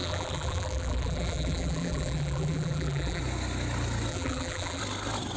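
Diesel engine of a container truck running steadily close by, a deep steady hum under road and engine noise.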